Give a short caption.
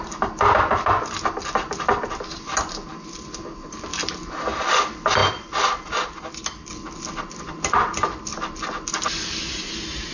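A kitchen knife cutting and scraping butter in a plate: irregular runs of taps and clicks of the blade against the plate.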